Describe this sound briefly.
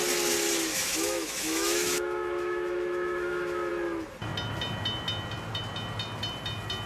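Steam locomotive whistle sounding a chord over a hiss of steam.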